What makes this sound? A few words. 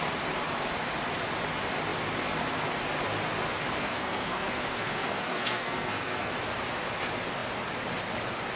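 recording hiss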